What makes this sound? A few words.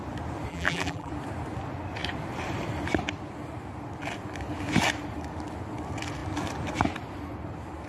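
footsteps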